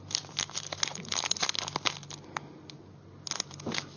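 Small plastic packaging bag crinkling and rustling as it is handled and opened, in irregular crackles. There is a short lull about three seconds in before a last burst.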